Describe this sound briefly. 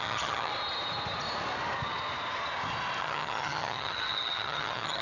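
Din of a volleyball tournament hall: volleyballs being hit and bouncing on the courts, with repeated sharp smacks over a steady background of voices and short high shoe squeaks.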